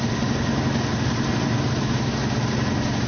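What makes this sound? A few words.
boat engine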